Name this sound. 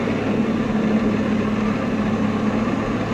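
jet ski engine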